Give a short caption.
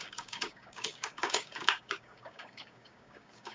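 Typing on a computer keyboard.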